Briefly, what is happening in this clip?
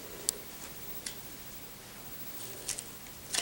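Yorkshire terrier puppies playing on carpet and a rug: scattered light clicks and taps of small paws and claws, and of toys being mouthed.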